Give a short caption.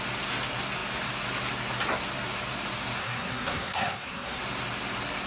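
Chicken breast pieces and sliced mushrooms sizzling in a stainless steel frying pan.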